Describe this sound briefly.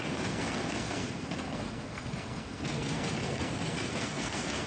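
Freight train rolling past close by, its steel wheels clicking over the rail joints.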